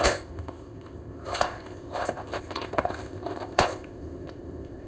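Knocks and scuffs of a running shoe being batted, bitten and kicked against a vinyl floor by a Bengal cat, several sharp thumps a second or so apart. A steady low hum runs underneath.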